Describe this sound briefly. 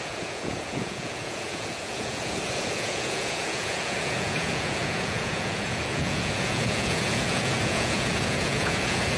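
Heavy storm rain pouring down while gusting wind thrashes the trees.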